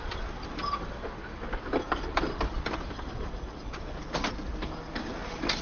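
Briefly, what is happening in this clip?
Narrow-gauge tram running along its track: a steady low rumble with irregular clicks and knocks from the wheels on the rails.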